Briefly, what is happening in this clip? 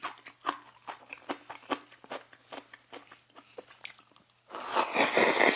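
Close-miked eating of spicy jjamppong noodles: wet chewing clicks throughout.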